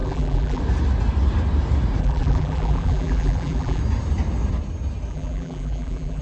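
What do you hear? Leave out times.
Freight train of open gondola wagons rolling past close by: a steady, loud rumble of wheels on the rails.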